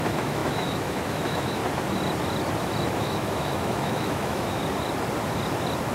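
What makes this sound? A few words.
cricket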